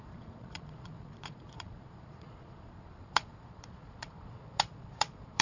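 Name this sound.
hammer tapping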